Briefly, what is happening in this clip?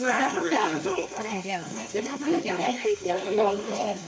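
Several women talking and chatting over one another, with a steady high-pitched insect drone behind the voices.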